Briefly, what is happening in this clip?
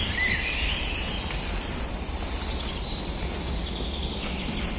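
Forest songbirds singing in short repeated chirping phrases with brief pauses, faint, over a low steady outdoor background.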